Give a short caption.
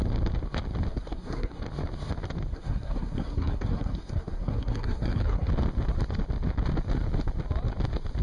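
Strong wind buffeting the microphone on a motorboat under way, over the steady running of the boat's motor. It comes in rushes that rise and fall a little.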